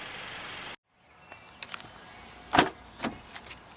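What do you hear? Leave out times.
Car doors of a 2012 Mazda3 hatchback being handled, giving several clunks and knocks.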